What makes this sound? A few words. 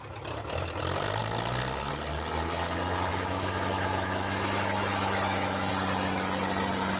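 tractor engine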